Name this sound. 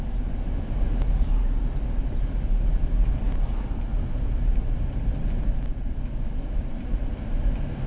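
car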